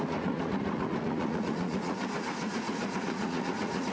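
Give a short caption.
GWR 4575-class 'Small Prairie' 2-6-2T steam locomotive running under steam, heard loud and close from beside its cab: steam exhaust, running gear and wheels on the rails.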